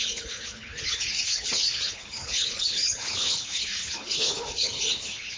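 Rosy-faced lovebirds chattering, with shrill squawks and chirps coming thick and fast.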